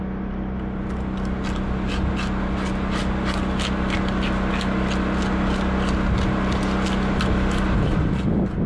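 Fish being scaled: quick rasping strokes of a scaler against a largemouth bass's scales, many in a row from about a second in until near the end. A steady low hum sits underneath.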